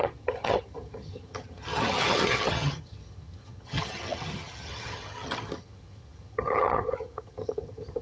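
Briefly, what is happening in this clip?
Handling noise as hands work in an open amplifier and move the recording device.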